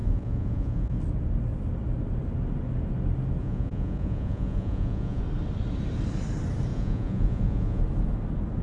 interior of mooving car engine
Sound of mooving car engine recorded by the driver